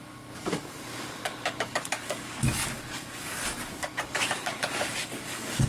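Empty plastic water bottles and a plastic bag crackling and clicking as a ferret plays among them, with two louder dull thumps, one about two and a half seconds in and one near the end.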